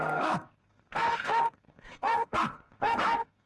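A dog's long growl ends about half a second in, then the dog barks repeatedly in quick pairs, about one pair a second.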